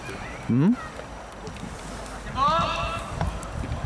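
Two short shouts: a loud yell about three-quarters of a second in that rises steeply in pitch, then a higher, fainter call around three seconds in, over steady open-air background noise.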